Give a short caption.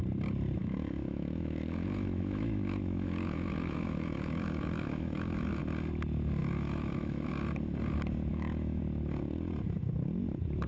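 Race quad's single-cylinder four-stroke engine at racing speed, repeatedly revving up and dropping back through gear changes and off the throttle. Wind rushes over the helmet-camera microphone.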